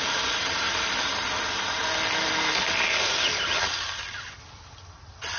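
SAKER 4-inch battery mini chainsaw running and cutting through a branch about three inches thick, close to its 4-inch maximum. It winds down about four seconds in and starts up again about a second later.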